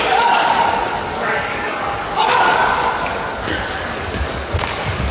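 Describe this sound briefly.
Badminton play in a large hall: scattered sharp racket hits on the shuttlecock at irregular intervals and squeaks of shoes on the court, with voices in the hall between them.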